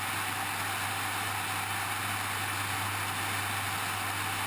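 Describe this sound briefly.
Steady drone of a light aircraft's engine and propeller in flight, with a constant low hum and rushing airflow over a wing-mounted camera, unchanging throughout.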